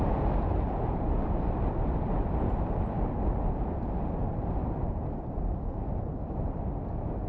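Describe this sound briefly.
Steady rushing of wind on the microphone of a camera riding along on a bicycle, mixed with the rumble of tyres rolling over asphalt.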